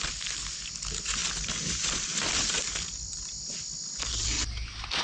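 Dry leaf litter rustling and crackling as a mushroom is cut from the soil with a knife and lifted out by a gloved hand, with louder rustling near the end.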